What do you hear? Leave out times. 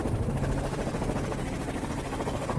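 Helicopter engine and rotor running in flight, heard from inside the cabin: a steady low drone that swells louder several times.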